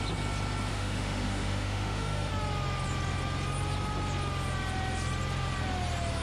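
Garden tractor engine running hard under steady load as it drags a weighted stoneboat sled, with a high whine over it that slowly drops in pitch in the second half.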